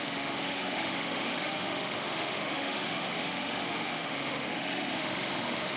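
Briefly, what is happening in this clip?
The small gasoline engine of a 6.5 hp high-pressure water pump running steadily under load, pumping water out through a 1-inch fire hose.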